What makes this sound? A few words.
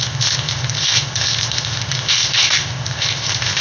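plastic wrapper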